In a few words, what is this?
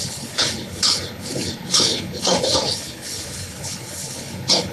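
pots and pans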